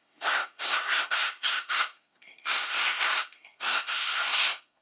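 A hand tool scraping rust and dirt off the steel cooling fins of an electric motor's rotor, in about eight rasping strokes of uneven length, two longer ones in the middle, cleaning the fins ready for paint.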